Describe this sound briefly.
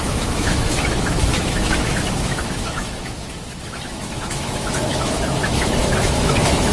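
Steady rain falling on rainforest foliage.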